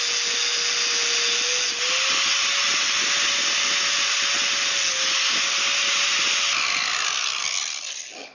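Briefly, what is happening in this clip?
Power cutting tool with a spinning cutoff wheel cutting through a caster's threaded bolt stem to shorten it. A steady high whine under a loud grinding hiss.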